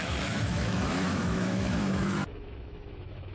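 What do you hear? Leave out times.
Dirt bike engines running and revving as motocross bikes race on a dirt track, rising and falling in pitch.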